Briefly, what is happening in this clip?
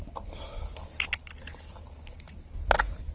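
Handling noise: a few scattered short clicks and crackles, with quiet gaps between them.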